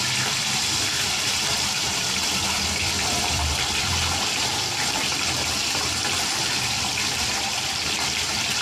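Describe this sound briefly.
Pieces of bhola fish, rubbed with turmeric and salt, sizzling steadily in well-heated oil in a shallow pan as they fry towards golden brown.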